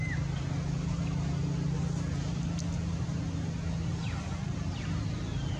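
A vehicle engine running steadily with a low hum. There is a short high chirp at the start, and a few faint high calls slide downward in the second half.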